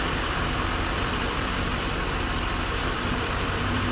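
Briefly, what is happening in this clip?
GMC 3500 HD's Duramax turbo-diesel V8 running steadily as the truck pulls into the shop and idles.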